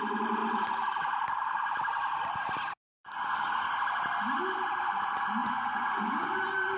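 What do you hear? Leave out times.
Police car sirens sounding without a break: a fast, high-pitched yelp runs throughout, while a lower siren winds up and holds in two long stretches.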